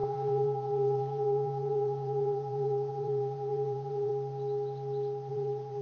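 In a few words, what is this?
bell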